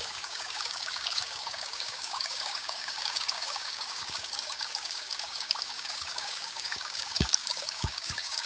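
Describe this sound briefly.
Shallow mountain stream trickling over rocks, a steady hiss of running water. A few brief low bumps stand out.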